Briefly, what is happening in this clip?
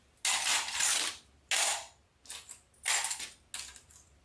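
Crinkly rustling of poly burlap deco mesh being handled, in four short bursts with quiet between them.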